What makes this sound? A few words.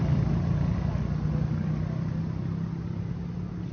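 vehicle engine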